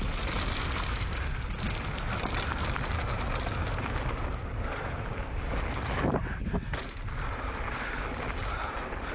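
Wind buffeting the microphone while moving fast, over a steady low rumble.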